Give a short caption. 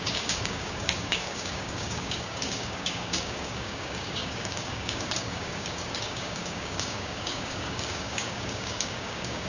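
Rain falling steadily on a tiled rooftop terrace: an even hiss, with sharp ticks of nearby drops scattered through it.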